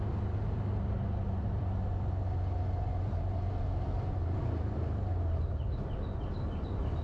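Motorcycle engine running steadily at cruising speed, with wind and road noise on the microphone. Near the end, a run of about eight short high chirps sounds over it.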